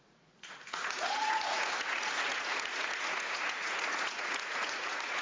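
Audience applause breaking out suddenly just under a second in as the dance piece ends in blackout, then holding steady. One short rising cheer sounds above the clapping about one and a half seconds in.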